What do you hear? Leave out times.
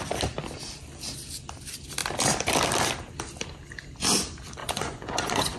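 Plastic bag crinkling and rustling in several short bursts of handling, with quieter pauses between.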